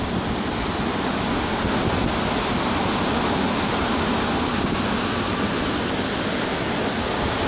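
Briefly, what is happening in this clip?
Ocean surf breaking and washing up a sandy beach: a continuous rush that swells and eases.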